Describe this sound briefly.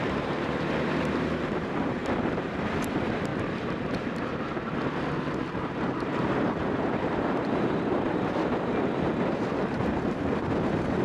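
Racing kart engine running at race speed, heard from an onboard camera on the kart, mixed with heavy wind noise on the microphone.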